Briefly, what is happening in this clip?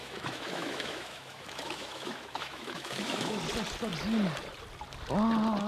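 Sea water splashing and sloshing around a swimmer close to the microphone.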